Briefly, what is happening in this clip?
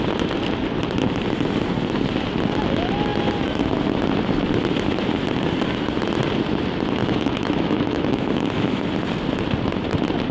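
Fireworks display going off continuously: many rapid crackling bangs and pops layered over one another, with a crowd's voices underneath.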